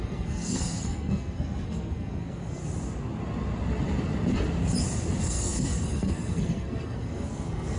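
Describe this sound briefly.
NJ Transit bi-level commuter train rolling past, steel wheels clicking over the rail joints with several brief high wheel squeals. It grows louder throughout as the locomotive at the rear draws near.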